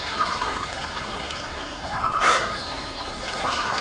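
Lake water lapping and trickling around a swimmer, with a brief splash about two and a half seconds in. A short warbling whistle sounds three times over it.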